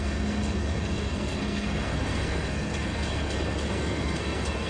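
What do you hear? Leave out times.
Freight locomotive's air horn ends its crossing signal.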